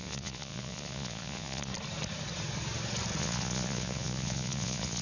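A steady low rumble that swells slightly about three to four seconds in, with faint scattered crackles over it.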